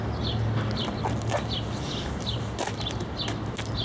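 A bird calling outdoors: a steady series of short, high chirps, about three a second, over a low background hum. A few sharp clicks cut in, the loudest about three seconds in.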